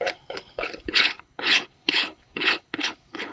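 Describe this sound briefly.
Spatula scraping thick cake batter with apple chunks out of a mixing bowl into a glass baking dish.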